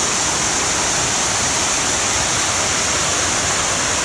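River water running over small cascades and waterfalls into pools: a steady, even rush.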